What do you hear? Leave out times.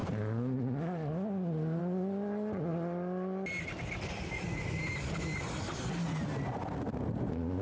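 Several rally cars at race pace on a dirt road, one after another: each engine's revs climb hard and drop back at gear changes and lifts.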